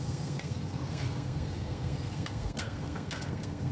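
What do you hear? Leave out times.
Restaurant kitchen at work: a steady low hum of kitchen machinery under scattered clinks and clicks of utensils and dishes.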